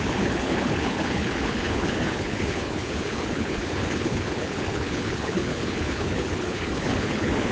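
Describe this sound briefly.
Small waterfall cascading over rock steps into a natural pool.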